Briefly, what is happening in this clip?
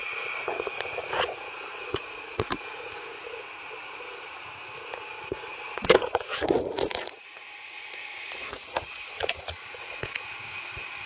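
Water running from a tap into a bathtub, a steady hiss, with splashing and sloshing as booted feet move in the water.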